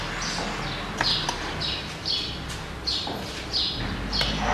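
A bird chirping again and again in the background, short falling notes about twice a second, with a few sharp plastic clicks from an awl prying the cable retainer on a car door lock mechanism, the loudest about a second in and near the end.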